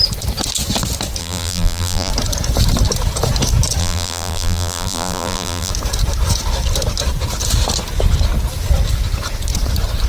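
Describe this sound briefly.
Podenco canario hunting dogs scrabbling among loose rocks as they nose into a rabbit's hiding place: scattered clicks and knocks of paws and stones, with dog panting and a low rumble that comes and goes.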